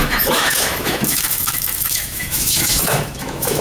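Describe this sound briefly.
Two Cairn terriers playing rough.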